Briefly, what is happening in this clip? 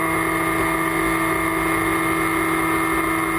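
Electric motor and propeller of an FPV flying wing, heard from its onboard camera, whining at a steady pitch.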